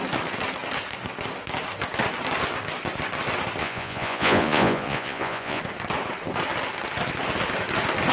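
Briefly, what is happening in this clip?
Firecrackers going off in a street: a continuous dense crackling.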